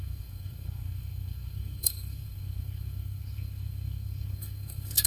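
A handful of light, sharp clicks as thin bamboo sticks are laid down and tapped against a small bamboo frame. The last few clicks come close together near the end, over a steady low hum.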